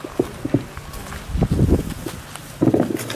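Footsteps and shuffling on wooden deck boards, with a few light knocks, and a brief voice sound about three seconds in.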